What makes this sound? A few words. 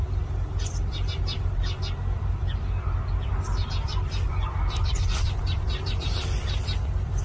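bird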